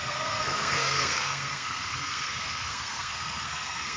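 Cars and motorcycles passing on a rain-wet highway, their tyres hissing on the wet pavement over the engine noise. A thin steady high tone runs underneath.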